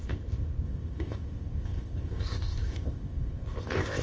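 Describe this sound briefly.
A paper packing slip being picked up, handled and rustled.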